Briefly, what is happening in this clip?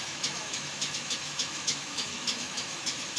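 Industrial straight-stitch sewing machine running and stitching fabric.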